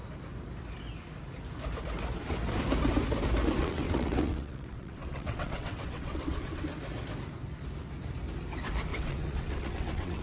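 A flock of domestic pigeons cooing as they feed, with wingbeats as birds flutter up. The sound swells from about two seconds in to around four and a half seconds, then settles and lifts again near the end.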